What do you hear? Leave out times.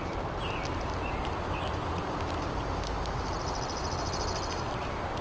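Backyard ambience with a steady hiss and small birds calling.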